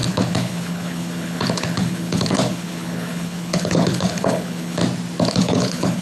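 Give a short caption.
Fingers typing on a Touchfire silicone keyboard overlay on an iPad mini's touchscreen: quick, faint taps in bursts, with short pauses between words and phrases.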